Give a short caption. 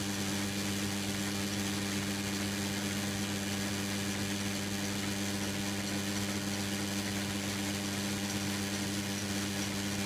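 Metal lathe running at a steady speed while boring out a compressor pressure-switch outlet: a constant motor hum with a few evenly spaced overtones, unchanging throughout.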